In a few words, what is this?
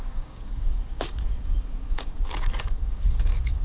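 metal cookware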